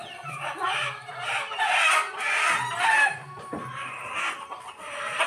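Domestic chickens clucking, with a rooster crowing; the loudest call comes near the end.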